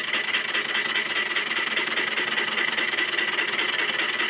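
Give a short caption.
Milling-machine spindle turning a boring tool inside the bore of a cast iron bearing block, the cutter scraping a light skim cut in a fast, even rhythm.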